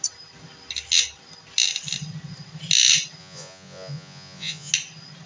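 Short scraping strokes of a small metal blade peeling skin off a white radish, several rasps at uneven intervals, the loudest about two and a half seconds in. A low steady hum runs underneath from about one and a half seconds in.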